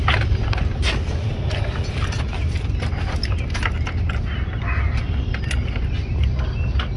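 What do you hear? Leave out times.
Scattered clicks and crunches of red-handled tin snips and hands working the bottom end of a vinyl siding corner post.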